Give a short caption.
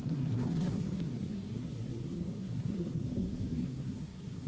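Thunder rumbling.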